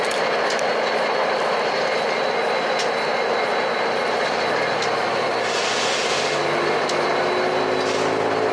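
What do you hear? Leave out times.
Diesel freight locomotives, an EMD SD70M-2, a GE ES44DC and an EMD SD70MAC, running slowly with their engines and cooling fans going, under a steady high whine.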